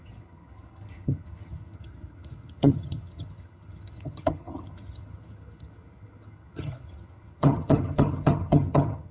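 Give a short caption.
Knocking and tapping on a hard object.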